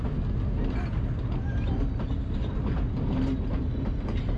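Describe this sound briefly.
Train running over a railway bridge: a steady rumble and drone, with irregular wheel clicks over the rail joints. Voices can be heard alongside it.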